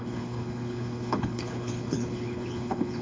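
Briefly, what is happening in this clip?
A steady low hum runs under everything.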